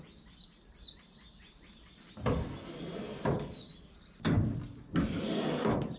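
The steel steering linkage of a homemade amphibious ATV boat is worked back and forth by its lever, its rods scraping and clunking in several short bursts. The steering is being tested with a newly fitted 3D-printed guide. A bird chirps twice.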